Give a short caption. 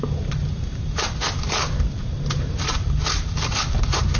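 A plastic 7x7 Rubik's cube turned by hand during a solve.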